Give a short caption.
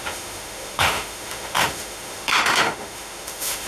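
Light polyester peel ply being picked loose and ripped off a cured composite tube: scattered small scratches and clicks.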